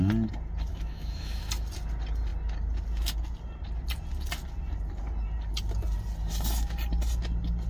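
Steady low rumble of an idling truck engine heard inside the cab, under repeated sharp clicks and scrapes of a plastic fork picking salad out of a plastic container and the crunch of lettuce being chewed. A brief hummed "mm" just after the start.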